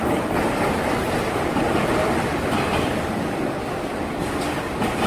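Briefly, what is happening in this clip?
Autorack freight cars rolling past, their steel wheels clicking over rail joints.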